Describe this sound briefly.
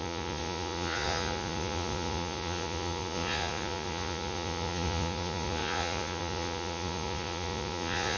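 Steady electrical hum.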